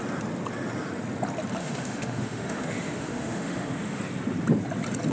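Steady rushing noise like wind on the microphone, with a few faint clicks and a louder low rumble near the end.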